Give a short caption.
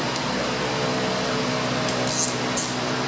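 Steady hum of a shop fan, with a few sharp clicks and clinks of tools and fittings being handled at the car's radiator support.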